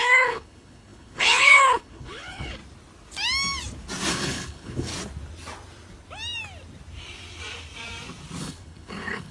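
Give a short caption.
Kitten mewing.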